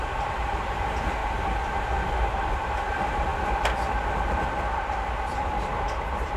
Ingemundebo, Emmaboda, Sverige - Train interieur with open window.
Train interieur with open window. Zoom H6. Øivind Weingaarde.